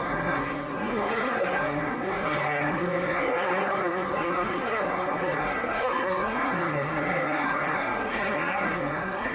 Marienplatz, Munich 德國 - Bells
Walking around the square, Church bells, A lot of tourists, Footsteps